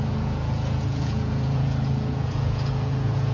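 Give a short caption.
An engine drones steadily, heard close up as if from aboard.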